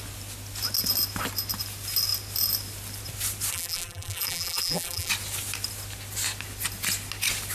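Yorkshire terrier digging and wriggling in a plush fleece dog bed: irregular rustling and scratching of fabric, over a steady low hum.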